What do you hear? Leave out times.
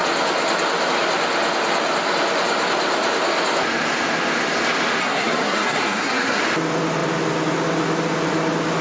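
Fish-paste forming machine running steadily: a continuous mechanical hum and whirr.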